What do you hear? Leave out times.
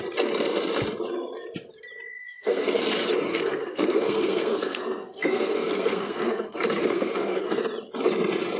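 Hand-milking a water buffalo: streams of milk squirting into a half-full steel bucket, heard as a frothy hiss in repeated spurts with short breaks between them.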